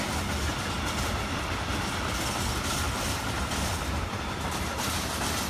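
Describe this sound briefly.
Freight train of mixed goods wagons passing close by: a loud, steady rolling rumble, with the wheels knocking again and again over rail joints.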